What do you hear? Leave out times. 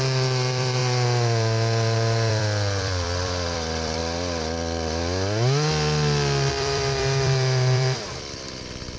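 Stihl MS170 two-stroke chainsaw cutting dry tamarack (larch). Its engine pitch sags as the chain bites and climbs again as it frees up, several times over.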